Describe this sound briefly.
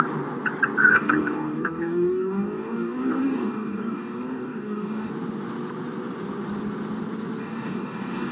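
Ferrari SF90 Stradale's twin-turbo V8 driven hard, its pitch climbing and dropping again and again as it pulls through the gears and slows for corners.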